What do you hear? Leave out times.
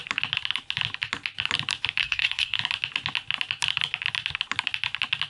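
Steady fast typing on a Zoom75 TIGA mechanical keyboard with an aluminium plate, stock WS POM+ switches and Cherry-profile PBT keycaps: a dense stream of crisp keystroke clicks.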